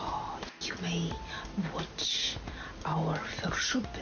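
A woman speaking in a soft, breathy near-whisper, with hissy sibilants and no clear words.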